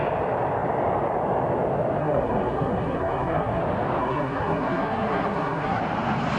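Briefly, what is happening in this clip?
F-15 Eagle twin-turbofan jet noise on takeoff.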